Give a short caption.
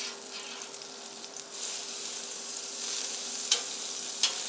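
Butter sizzling as it melts on a very hot Pit Boss gas griddle plate, stirred about with metal tongs.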